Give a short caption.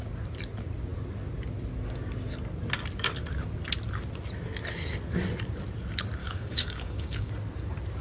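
A person eating boiled snails, biting and chewing, with many small sharp clicks scattered irregularly through it.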